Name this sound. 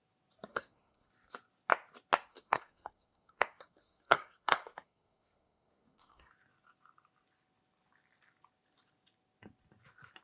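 slime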